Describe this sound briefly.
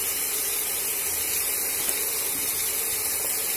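Onion paste and ground spices sizzling in hot oil in a kadai, a steady hiss.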